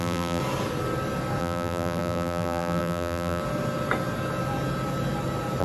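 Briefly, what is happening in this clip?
Steady hum of machine-shop equipment with several steady tones.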